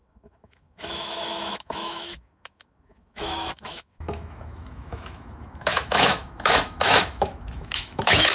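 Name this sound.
power drill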